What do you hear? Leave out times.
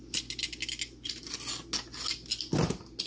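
Unpacking a cardboard shipping box: packing tape being slit with a box cutter and torn, cardboard flaps handled, and bubble wrap crinkling, with a few sharp knocks among the rustling.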